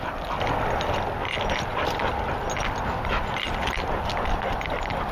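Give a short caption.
Footsteps and paws scuffing and rustling through long grass, a series of irregular short swishes and ticks over a steady outdoor hiss.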